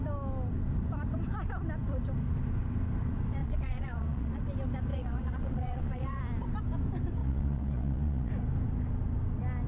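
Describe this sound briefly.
Steady rumble of a moving auto-rickshaw heard from inside its passenger cabin, with wind buffeting the microphone. Women's excited voices and laughter ride over it.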